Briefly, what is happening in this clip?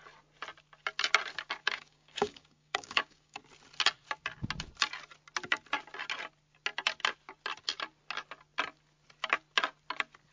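Elk call blown through a grunt tube.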